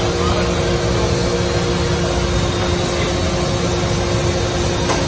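Steady industrial machinery hum: a low rumble with a few constant tones over it, like electric motors and pumps running.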